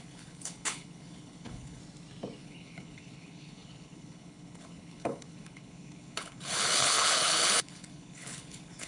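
Black & Decker cordless lithium drill/driver running in one burst of about a second near the end, driving a wood screw into the workbench's drawer stop. A few light clicks and knocks of handling come before it.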